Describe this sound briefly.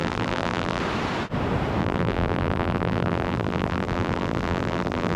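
Steady ocean surf with wind.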